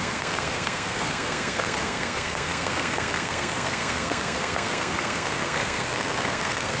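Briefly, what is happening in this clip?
Recorded rainfall: a steady even hiss of rain with scattered drop ticks throughout.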